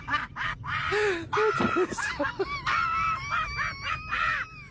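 High-pitched shrieking laughter: a run of short, rising-and-falling cries, followed in the second half by a longer, wavering high-pitched cry.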